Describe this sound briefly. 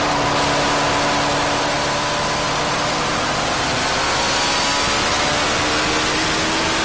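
A Honda motorcycle running flat out at close to 300 km/h. Heavy wind rush over the microphone covers a steady high-revving engine note that barely changes pitch.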